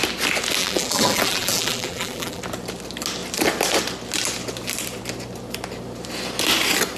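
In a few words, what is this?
packaging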